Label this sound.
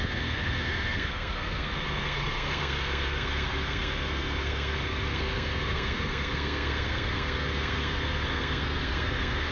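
vehicle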